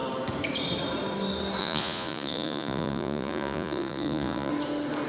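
Indoor volleyball rally: the ball is struck about three times with sharp smacks, echoing in a large gym. Short high squeaks, like sneakers on the court floor, come between the hits.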